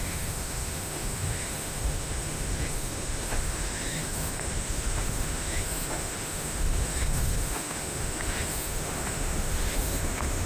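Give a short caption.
Insects droning steadily at a high pitch, with scattered light clicks of footsteps on a stone path.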